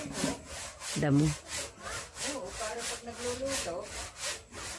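Hand saw cutting through a wooden log, quick, even back-and-forth strokes, about four a second.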